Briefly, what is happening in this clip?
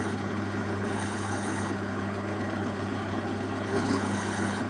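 Meddings pillar drill running with a steady motor hum while the bit cuts in bursts of high hiss.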